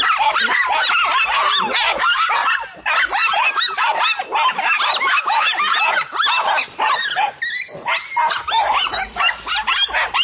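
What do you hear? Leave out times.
A pack of dogs barking and yelping without pause, many high voices overlapping, as they bait and lunge at a cornered tegu lizard.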